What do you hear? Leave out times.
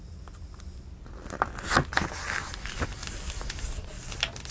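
Sheets of paper rustling and sliding as hand-folded journal pages are creased and moved about.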